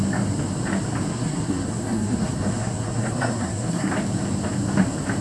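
Hotpoint heat pump tumble dryer running with a steady hum, the drum turning, and light irregular ticks and taps as the laundry tumbles inside.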